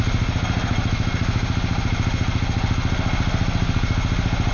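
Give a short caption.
Yamaha Cygnus 125 cc single-cylinder scooter engine idling steadily while stopped.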